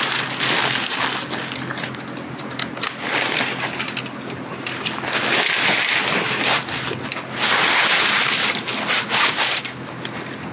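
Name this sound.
tent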